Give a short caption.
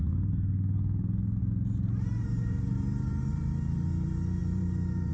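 Fishing boat's engine-driven boom winch running under load, its pitch rising as the boom hoists and swings a bundle of firewood.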